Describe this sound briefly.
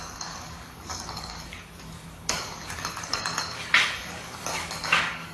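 Scattered knocks and clicks of a plastic toy baseball bat and ball on a concrete floor.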